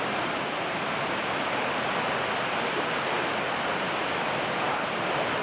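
Niagara's Horseshoe Falls: a huge volume of water pouring over the brink, heard close up as a steady, unbroken rush.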